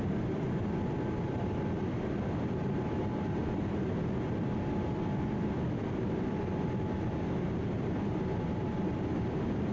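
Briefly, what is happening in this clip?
Steady, loud jet noise from a Boeing 787-8 airliner.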